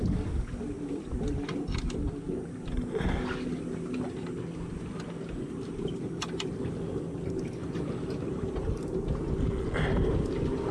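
Low wind rumble on the microphone with a steady low hum, and scattered light metallic clicks of an Allen wrench working bolts out of a jet ski's underside plate. About a second before the end it switches abruptly to a brighter hiss with faint high whistling tones.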